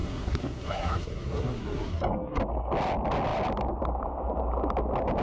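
Nissan Pathfinder's VG30E V6 engine running hard off-road, with wind buffeting the microphone. There is a short shout about a second in, and from about two seconds in gravel and mud knock against the underbody over a muffled rumble.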